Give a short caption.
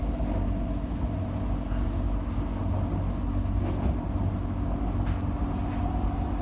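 Interior of a CSR Sifang C151A MRT train running at speed: a steady rumble of wheels on rail with a constant low hum from the car.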